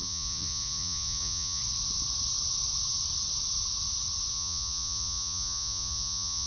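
Massed chorus of Brood XIX 13-year periodic cicadas: a loud, steady, unbroken high-pitched drone from the males in the surrounding trees.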